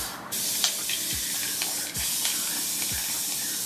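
Hand spray bottle of water misting steadily onto hair: one long, even hiss with a brief break just after the start.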